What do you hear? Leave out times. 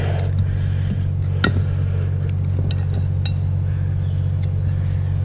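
Light metallic clicks and clinks of a valve stem puller tool handled at a newly seated tire valve stem.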